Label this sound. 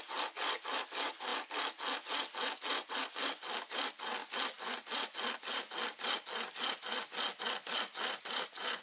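hand saw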